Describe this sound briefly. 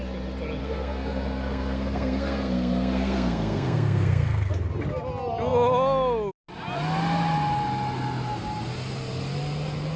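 Off-road vehicle engines revving hard up a dirt hill climb, their pitch repeatedly rising and falling through gear changes.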